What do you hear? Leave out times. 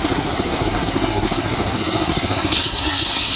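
Homemade engine-driven circular sawmill running steadily while a teak log is fed through its blade.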